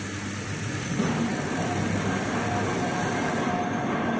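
A train running: a steady rumble with a low hum that grows louder about a second in.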